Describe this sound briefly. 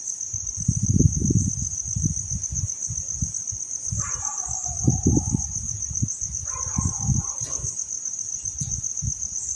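Hands moving a plastic protractor, pen and paper over a desk: several short bursts of rustling and scraping. Behind them is a steady, high trilling chirr of crickets.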